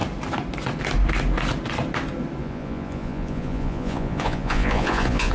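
A deck of tarot cards shuffled by hand: a run of quick card clicks and rustles that thins out about two and a half seconds in and picks up again near the end.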